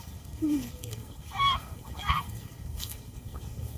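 A domestic goose honking twice, two short faint calls about two-thirds of a second apart.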